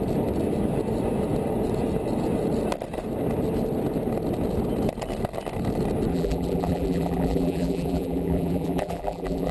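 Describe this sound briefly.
Steady rush of wind and tyre noise from a road racing bicycle at speed, picked up by a GoPro riding on it; it dips briefly a few times.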